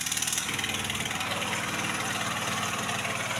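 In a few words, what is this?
sawmill engine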